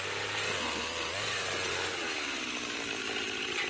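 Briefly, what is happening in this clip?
Gas-powered ice auger engine running under load as the auger bores through the ice, its pitch wavering.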